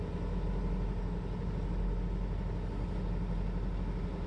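Peterbilt semi-truck's diesel engine running steadily as the truck rolls slowly, heard from inside the cab as a low, even drone.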